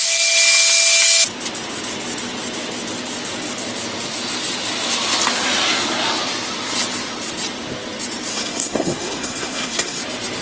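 Angle grinder running with a steady whine and hiss as it grinds down weld seams on a steel bumper, cutting off abruptly about one and a half seconds in. After that comes the quieter, uneven hiss of an aerosol spray-paint can spraying the bumper.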